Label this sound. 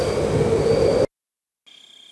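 crickets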